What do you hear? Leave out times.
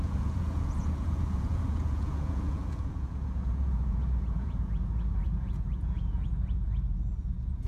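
GM pickup truck's engine and drivetrain heard from inside the cab while driving, on a road test of a newly installed transmission and differential.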